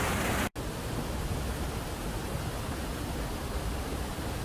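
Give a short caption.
Water rushing over boulders in a small river cascade: a steady noise.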